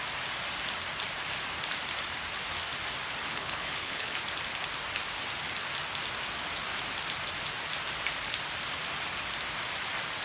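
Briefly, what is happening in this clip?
Heavy rain falling steadily on a wooden deck and dense leaves, with water streaming off the edge of a thatched roof: an even hiss laced with fine pattering of drops.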